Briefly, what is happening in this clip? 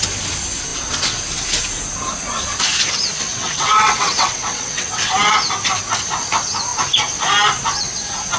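Outdoor farm ambience.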